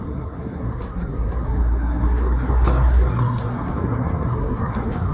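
Typing on a laptop keyboard: quick, irregular key clicks over a low steady room hum.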